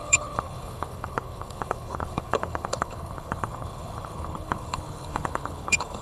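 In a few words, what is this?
RC airplane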